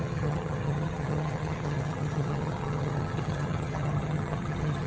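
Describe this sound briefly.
Engine of a Wacker Neuson RTSC3 remote-controlled trench roller running steadily as the roller drives over gravel.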